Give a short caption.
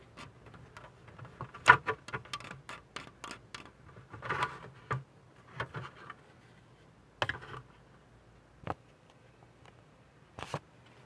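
Small plastic model-kit parts handled and fitted by hand: light clicks, taps and scrapes as a gun turret is turned in the fingers and pressed into the plastic hull, in scattered clusters with silent gaps between.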